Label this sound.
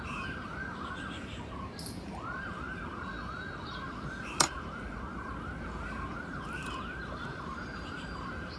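warbling tone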